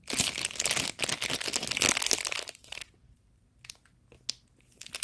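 Thin plastic bag crinkling and crackling in the hands, dense for about two and a half seconds, then a few scattered crackles.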